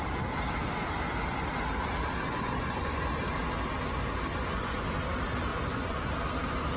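Steady cabin noise inside a Bombardier Dash 8 Q400 airliner on the ground: an even rushing hum with no distinct events.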